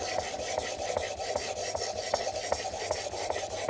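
A steel plane blade held in a Veritas Mk II honing guide is being rubbed up and down on a 1000-grit waterstone: a steady gritty scraping in an even rhythm of strokes, about two and a half a second.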